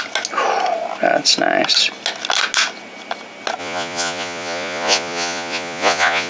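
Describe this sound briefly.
Plastic Raspberry Pi case handled in the fingers.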